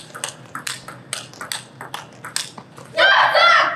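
Table tennis rally: the plastic ball clicks off bats and table in quick alternation, about three to four hits a second. It ends near the end in a loud, high-pitched shout.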